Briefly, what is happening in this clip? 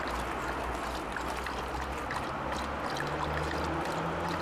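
Several dogs lapping water from plastic bowls: a steady wet splashing with many small irregular clicks.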